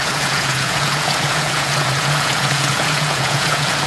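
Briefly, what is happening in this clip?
Muddy floodwater pouring steadily over a concrete lip into a drain, a continuous rushing splash of water flowing freely down the channel.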